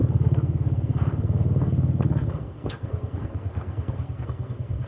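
A small engine running with a fast, even pulsing beat, loud at first and fading down after about two and a half seconds; a few light knocks on top.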